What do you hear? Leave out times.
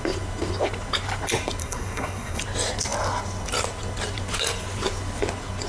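Biting and chewing crisp slices of unripe green mango, with repeated short, sharp crunches.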